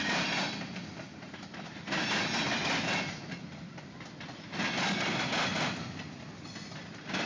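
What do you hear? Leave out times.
Freight train rolling past.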